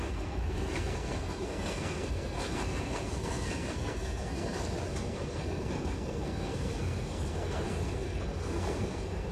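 Empty coal hopper cars of a CSX freight train rolling past, a steady, loud rumble of steel wheels on the rails.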